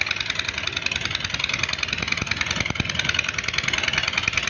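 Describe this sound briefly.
JCB 3DX backhoe loader's diesel engine running steadily as the machine moves about.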